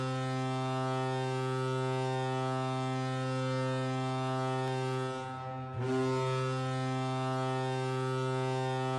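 Fayetteville Marksmen ice hockey goal horn blaring: a loud, steady, low multi-tone horn blast that dips briefly about five and a half seconds in, then sounds again.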